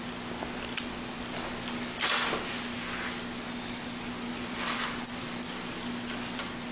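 A small bell jingling lightly for about two seconds past the middle, with a sharp click and a brief rustle before it.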